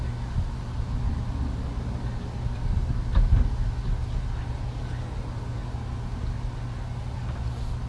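Steady low outdoor rumble with a few soft thumps, easing off near the end.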